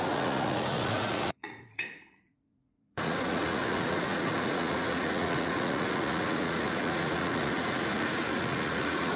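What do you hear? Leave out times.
Gas blowtorch hissing loudly and steadily as it heats a metal joint for soldering.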